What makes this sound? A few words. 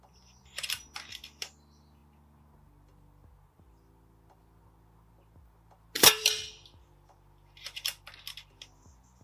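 air rifle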